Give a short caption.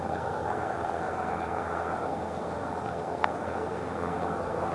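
Distant small helicopter in flight.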